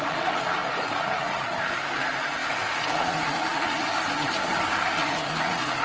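Moulinex hand-held immersion blender running steadily in a pot of cooked wheat grain and milk, puréeing the grain into a thick cream.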